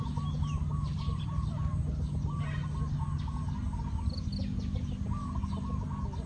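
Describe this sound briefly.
Birds chirping and calling outdoors, with repeated quick runs of evenly spaced notes and scattered higher chirps, over a steady low rumble.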